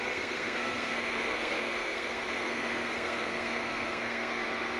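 Truck crane's engine running steadily, a constant hum with a steady low tone and no breaks.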